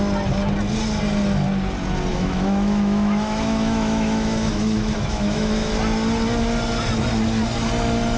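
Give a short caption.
Renault Clio Williams rally car's 2.0-litre 16-valve four-cylinder engine heard from inside the cabin, running hard at high revs, its pitch rising and falling with the throttle and gears.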